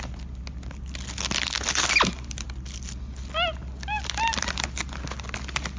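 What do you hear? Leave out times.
A capuchin monkey tearing at and crinkling a foil-lined plastic snack bag in irregular bursts.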